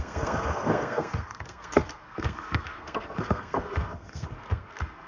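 Foil Pokémon booster-pack wrappers crinkling and rustling as a stack of packs is shuffled by hand, with many quick taps and clicks as packs are slid and set down on the table.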